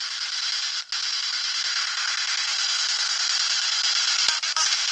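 Ghost box radio scanning through stations: a steady hiss of radio static, broken by a brief dropout about half a second in and a sharp click later on.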